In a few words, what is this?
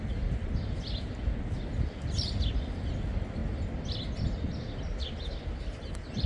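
bird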